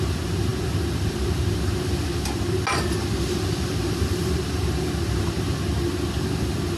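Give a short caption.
Steady low rumble of a laboratory fume hood's ventilation airflow, even throughout.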